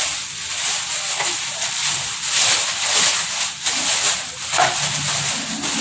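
Thin clear plastic bag rustling and crinkling as it is handled and pulled off a speaker, with a single sharp click about five seconds in.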